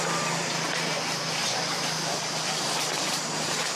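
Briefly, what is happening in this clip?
A vehicle passing.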